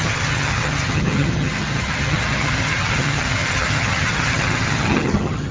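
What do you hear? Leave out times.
Rainwater rushing into a curbside storm drain grate: a steady hiss of pouring water.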